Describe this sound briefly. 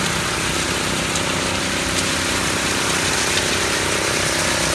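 An engine running steadily at one constant speed, with no change in pitch or loudness, over the background noise of a concrete job site.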